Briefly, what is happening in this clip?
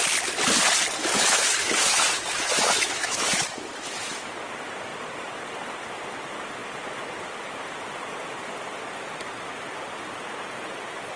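River water running: a steady, even rush of flowing water.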